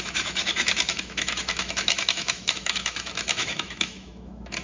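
A cinnamon stick rasped quickly back and forth across a fine stainless steel rasp grater, many short scraping strokes a second, with a brief pause about four seconds in.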